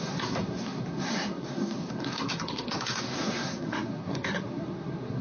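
Computer keyboard keys clicking as a login password is typed, in scattered keystrokes with a quick run of them about two and a half seconds in.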